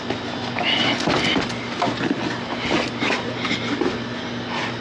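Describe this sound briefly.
Car floor carpet being pulled up by hand from a stripped MK5 Golf GTI footwell.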